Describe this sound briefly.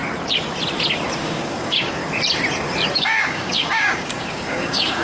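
Birds calling: many short, high chirps over a steady hiss.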